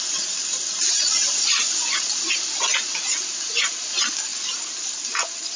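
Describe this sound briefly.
Hot oil sizzling in a nonstick pot while a spatula stirs and scrapes against it.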